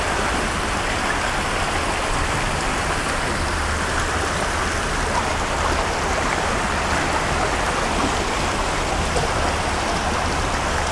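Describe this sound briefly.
Steady rushing of a fast-flowing river.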